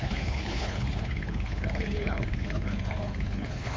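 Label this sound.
crowd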